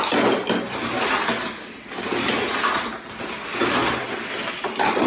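Die-cast Hot Wheels cars rolling and rattling down the plastic ramps and spiral track of a toy garage playset, with a few sharp plastic clacks near the start and again near the end.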